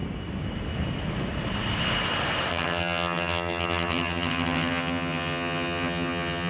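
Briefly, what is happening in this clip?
Boeing 747's four jet engines at takeoff power: a steady roar through the takeoff roll that grows louder and brighter as the aircraft lifts off and passes close, with a fan whine falling in pitch.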